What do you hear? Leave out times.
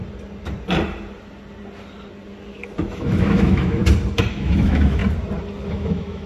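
A refrigerator being handled: rustling and scraping with several sharp clicks and knocks, like its doors or drawers moving.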